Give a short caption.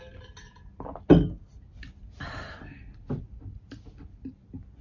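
Close-up chewing of steamed mussels: wet mouth clicks and smacks, with the rattle of mussel shells now and then.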